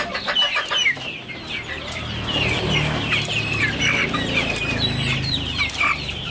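A coop of young KUB chickens, two to three months old, clucking and peeping together: many short high calls, most falling in pitch, overlapping one another.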